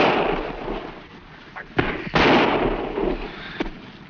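Two rifle shots on an old film soundtrack: one at the start and a second a little over two seconds in. Each is a sharp report that trails off over about a second.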